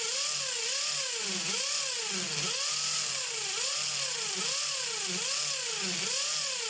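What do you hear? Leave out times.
Corded electric drill boring a hole through a wooden cutting board's handle. It runs steadily.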